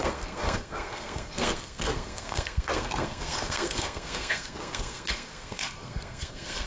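A knife slitting the packing tape on a cardboard box, then the cardboard flaps being pulled open, with scratchy rasps, rubs and small clicks throughout.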